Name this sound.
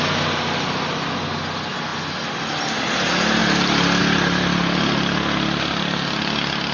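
road traffic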